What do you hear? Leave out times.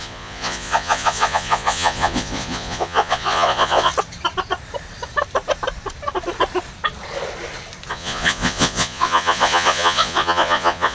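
Bantam chickens clucking.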